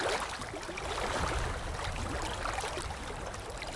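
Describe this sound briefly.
Steady outdoor background hiss with scattered light clicks and taps.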